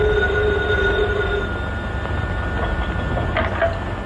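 An old electromechanical telephone bell ringing in one steady ring that fades after about two seconds, then clicks as the receiver is lifted off its hook near the end.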